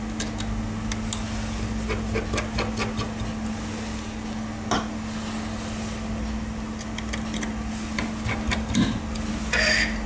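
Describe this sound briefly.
Scattered small clicks and taps of a precision screwdriver and metal parts being handled on an opened iPhone 6, over a steady low hum.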